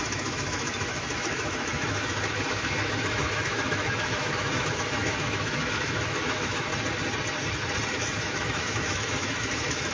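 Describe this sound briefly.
Old John Deere tractor's diesel engine running steadily with a fast, even chugging while it pulls a loaded trailer slowly.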